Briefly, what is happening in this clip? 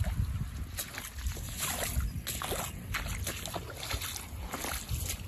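Boots squelching and splashing through shallow water and mud on a waterlogged lawn, in irregular steps.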